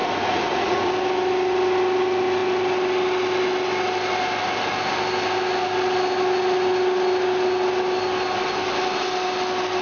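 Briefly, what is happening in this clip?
HDPE pipe extrusion line running: a steady machine drone with a constant hum from its motors and pumps.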